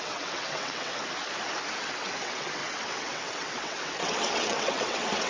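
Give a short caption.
Small forest brook running over stones and logs: a steady rush of flowing water, heard in several takes that change abruptly, the loudest last.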